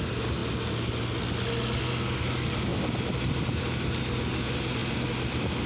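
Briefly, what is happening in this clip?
The engine of the open vehicle being ridden runs steadily with an even low hum, under road and wind noise.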